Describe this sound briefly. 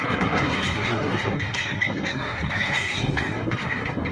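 Truck-mounted borewell drilling rig running loudly and steadily, a dense mechanical noise.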